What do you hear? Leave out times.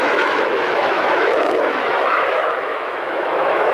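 Jet noise from a de Havilland Sea Vixen's twin Rolls-Royce Avon turbojets as the jet banks and climbs away in a display.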